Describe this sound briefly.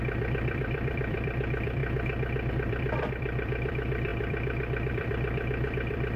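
Mahindra tractor's diesel engine idling steadily.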